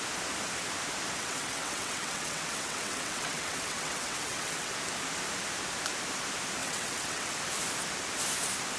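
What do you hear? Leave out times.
Steady rush of flowing water.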